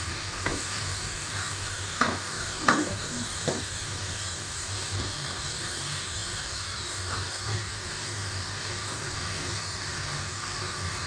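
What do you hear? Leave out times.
Browned onions and ginger-garlic paste sizzling in hot oil, stirred with a wooden spoon in a metal pot; this is the paste being fried until its raw taste is gone.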